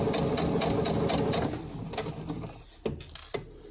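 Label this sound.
sewing machine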